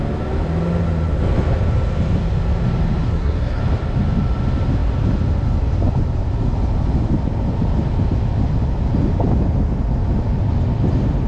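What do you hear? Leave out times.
Steady low rumble of a car's engine and road noise, heard from inside the car.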